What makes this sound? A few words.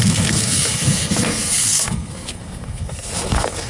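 mail handling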